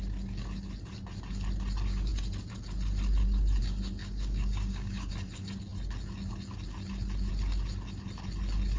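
A thin brush stirring thick paint round a plastic palette well, a continuous wet scratchy scraping made of many rapid small strokes, over a steady low hum.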